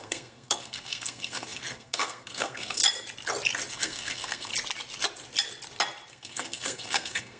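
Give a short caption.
A utensil stirring and mashing thick egg-yolk filling in a ceramic bowl, with quick, irregular clicks and scrapes against the bowl's sides.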